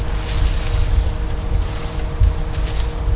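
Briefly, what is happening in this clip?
Pruning shears snipping through forsythia stems.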